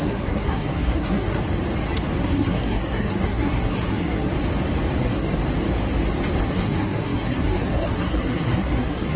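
Steady cabin noise of an Airbus A320 in flight, heard from a window seat beside the wing: the rumble of its CFM56-5B turbofan engines mixed with airflow, with a faint steady tone running through it. There is a brief click just after the start.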